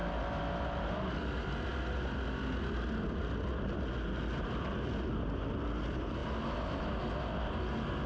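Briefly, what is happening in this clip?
A non-wing 410 sprint car's V8 engine at racing speed, heard on board from the cockpit. Its pitch rises and falls as the throttle comes on and off through the corners.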